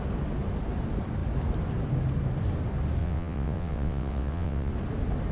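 Steady low rumble of a busy city street, traffic-like and without clear individual events.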